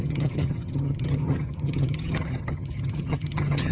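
Speedboat running at speed: a steady low rumble with wind and water rush.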